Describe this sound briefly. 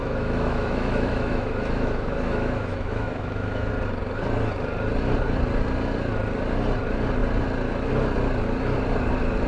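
BMW G310GS's single-cylinder engine running steadily as the motorcycle is ridden along a rocky dirt track.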